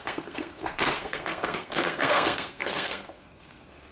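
Clear plastic packaging bag crinkling and rustling in the hands as it is opened, in several loud bursts that stop a little after three seconds in.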